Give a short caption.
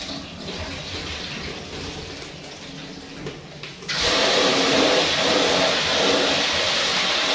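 Kitchen tap running water over rice being washed.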